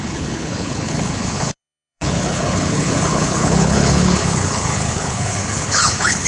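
Macaque giving a run of short, high-pitched squeals near the end, over a steady background hiss that cuts out briefly about one and a half seconds in.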